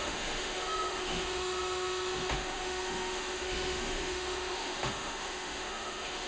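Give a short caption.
Roomba robot vacuum running steadily with a whirring motor hum and a few steady tones, with several short knocks scattered through.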